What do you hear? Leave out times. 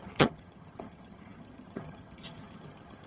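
Car door latch clicking open with a couple of sharp clicks, a few faint knocks.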